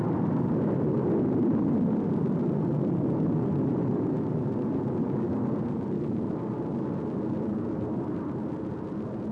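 Rocket engines at liftoff: a loud, rough rushing noise that cuts in suddenly and fades slowly as the rocket climbs away.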